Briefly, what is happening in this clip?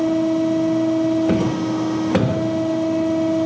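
Finn-Power hydraulic hose crimping machine running with a steady hum, crimping a fitting onto a hydraulic hose.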